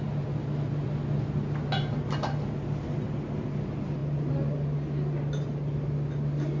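Spoons and steel serving dishes clinking against plates and bowls as food is served and eaten, a few sharp clinks scattered through, two close together about two seconds in, over a steady low hum.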